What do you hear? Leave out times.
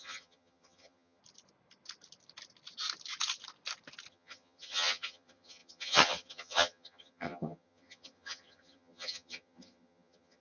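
Foil trading-card pack wrapper being torn open and crinkled by hand, in irregular crackly bursts, along with cards being handled.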